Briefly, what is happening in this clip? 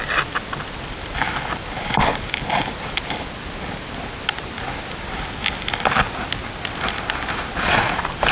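Scattered light knocks and rustles of gloved hands, fishing gear and a caught fish against a plastic sit-on-top kayak.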